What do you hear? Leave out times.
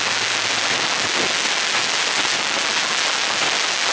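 Linked sets of colour-ball (彩珠) fireworks going off nonstop. Countless small pops and hisses run together into a dense, steady crackle like heavy rain, with no single big bang standing out.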